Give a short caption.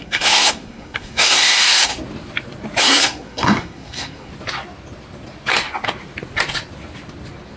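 Electric screwdriver driving screws in a few short bursts.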